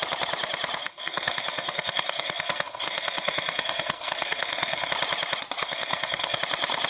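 Airsoft guns firing on full auto close to the microphone: long strings of rapid, evenly spaced shots, broken by short pauses four or five times.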